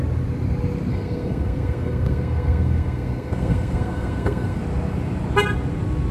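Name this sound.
car horn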